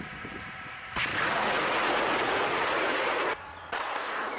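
A salvo from truck-mounted multiple rocket launchers: a sharp bang about a second in, then the loud, steady rushing noise of rockets launching. It breaks off briefly and starts again near the end.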